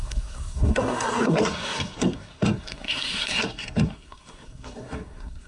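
Irregular knocks and thumps as a landing net with a redfish in it is swung aboard and set on the boat's wooden deck, bumping the gunwale. The loudest knocks come around one to two seconds in.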